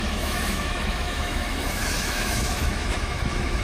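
Electric-converted 1949 Mercury coupe rolling slowly on concrete: a steady low rumble and hiss, with no engine note.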